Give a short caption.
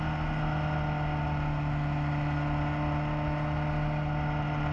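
Motorcycle engine running steadily under way, heard from on board the moving bike.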